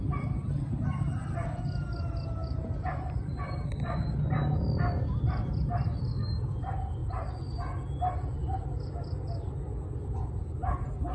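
Outdoor ambience of dogs barking repeatedly in the distance and birds chirping, over a steady low rumble and a steady high-pitched drone.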